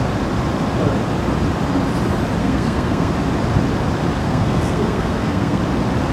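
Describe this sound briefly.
Steady room noise with no speech: an even, low rumbling hum that holds at one level throughout.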